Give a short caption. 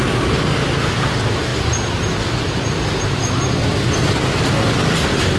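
Steady street traffic noise, with motorbike engines passing.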